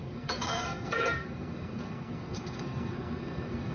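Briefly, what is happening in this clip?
Metal spoon stirring a thick meat sauce in a stainless steel pot, knocking and scraping against the pot.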